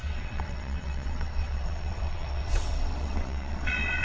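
Low, uneven rumbling background noise; near the end a railroad crossing's warning bell starts ringing in a quick, evenly repeating pattern.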